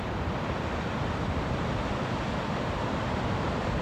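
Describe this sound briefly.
Ocean surf breaking and washing in, with wind buffeting the camcorder microphone as a low rumble.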